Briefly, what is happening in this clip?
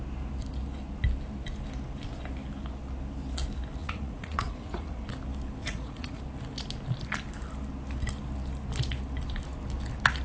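Clear slime full of star-shaped glitter being stirred and pulled with a metal spatula in a clear container, giving irregular sticky crackles and clicks.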